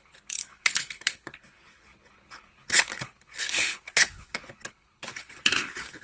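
Snap-off box cutter slicing the tape and cardboard of a toy box, then the cardboard flaps scraping and rustling as the box is opened: a series of short scratchy cuts and clicks.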